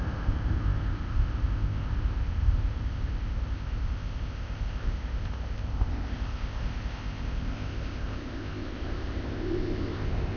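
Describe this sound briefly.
City street traffic noise.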